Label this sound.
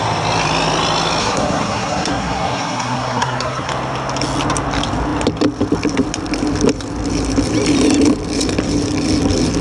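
wind noise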